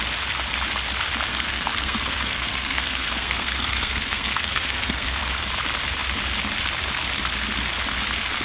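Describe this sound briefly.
Airmax PondSeries 2 HP floating fountain running, its double-arch spray splashing back onto the pond surface in a steady rain-like hiss, with a low steady rumble underneath.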